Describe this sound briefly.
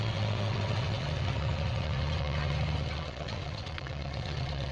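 Diesel engine of a JCB backhoe loader running steadily as it works its front bucket through brick rubble.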